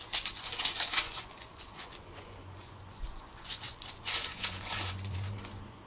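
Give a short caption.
Trading-card packs being handled and their wrappers torn open and crinkled, in short scattered bursts.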